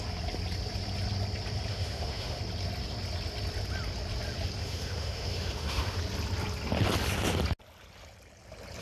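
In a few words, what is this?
water fountain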